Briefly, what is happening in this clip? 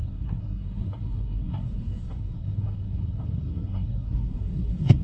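Car on the road, heard from inside the cabin: a steady low rumble of engine and tyres, with scattered light clicks and knocks from the cabin and road.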